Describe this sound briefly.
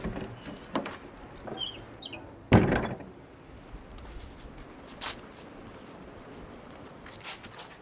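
Doors being shut and opened.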